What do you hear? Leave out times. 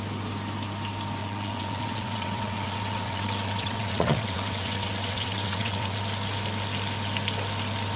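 Chicken drumsticks sizzling in their sauce in a frying pan, a steady crackle over a low constant hum.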